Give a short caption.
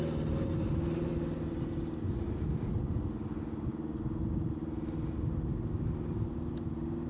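Engine of a Frazier self-propelled crop sprayer running steadily under way.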